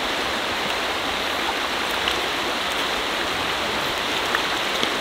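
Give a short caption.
Small stream's water running steadily over riffles, a soft even rush of flowing water.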